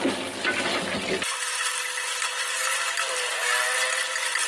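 Wooden spatula stirring and scraping thick coconut-milk sambal in a metal pot, over a steady sizzle with many small crackles. The coconut milk has split its oil, the sign of the final stage of cooking.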